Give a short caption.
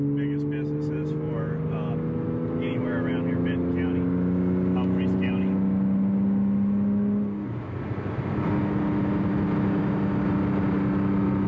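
Porsche Cayman S flat-six engine heard from inside the cabin.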